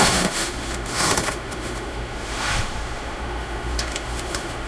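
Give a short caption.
Metal spatula scraping built-up frost off the inside of a freezer.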